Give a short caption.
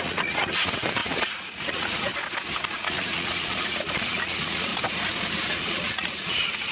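Steady welding-workshop background noise.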